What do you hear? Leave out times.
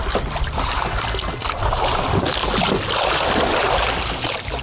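Ambience on a small wooden outrigger boat at sea: wind buffeting the microphone and water sloshing, with scattered light knocks and clicks.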